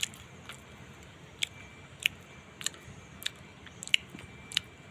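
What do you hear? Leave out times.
Close-up crunching and chewing of grilled sun-dried fish, dried until brittle and crispy.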